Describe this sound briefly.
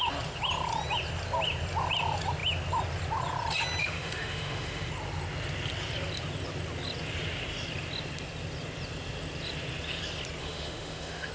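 Several birds calling.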